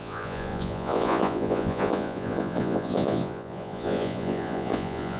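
Scattered sharp clicks and taps at irregular intervals, in small clusters, over a faint steady outdoor background.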